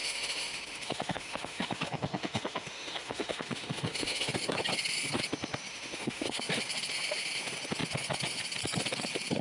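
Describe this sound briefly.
Forest ambience with frogs calling.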